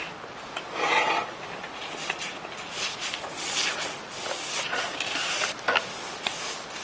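Paintbrush stroking paint onto soffit boards overhead, a repeated brushing rub, each stroke a fraction of a second long, with sharp clicks near the start and just before the end.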